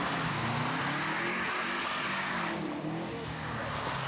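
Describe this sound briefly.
Rally car engines revving hard through a tight course on wet tarmac. The engine pitch climbs and drops again and again as the drivers accelerate, lift off and change gear.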